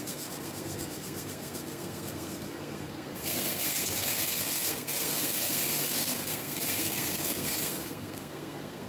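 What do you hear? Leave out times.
Flour being sifted by shaking a round metal sieve over a plastic bowl: a soft scratchy rasping.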